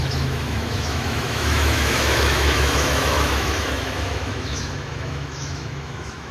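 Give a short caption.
Outdoor street ambience.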